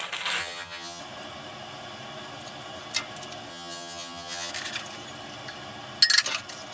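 Plastic wrapping crinkling briefly, then light metallic clinks and taps as the silencer's metal end cap and spark-arrestor baffle are handled, with a sharper clink about six seconds in.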